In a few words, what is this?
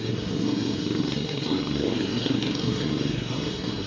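wheel spokes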